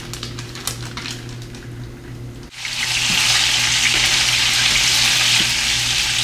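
Crappie fillets frying in olive oil in a pan, a steady sizzle that starts suddenly about two and a half seconds in. Before it there are only a few faint clicks.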